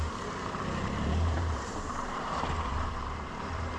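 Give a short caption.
Dacia Duster SUV driving slowly along a dirt trail, heard close to the front wheel: tyres rolling over dirt and stones under a steady engine and road rumble.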